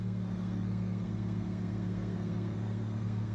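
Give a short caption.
Heavy mining machinery running steadily with a loud, deep, even drone.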